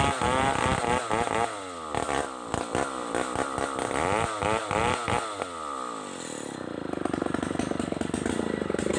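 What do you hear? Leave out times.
Stihl 070 two-stroke chainsaw cutting into the base of a large tree, the engine running at high revs under load with its pitch sagging and recovering as the chain bites into the wood. It eases off to a lower pitch for short spells between passes.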